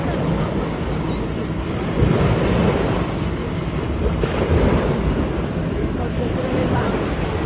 Soundscapes > Nature
Beach Sounds in Mondello, Palermo, Italy. September. Recorded with a phone.
beach, field-recording, italy, mondello, nature, palermo, sea, summer, voices, water, wind